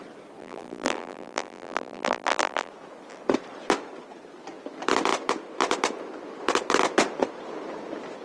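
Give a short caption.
Fireworks display: aerial shells bursting with sharp bangs, often in rapid clusters of crackling reports.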